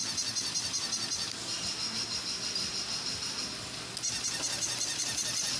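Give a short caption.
Battery-operated hopping toy bunny's mechanism running.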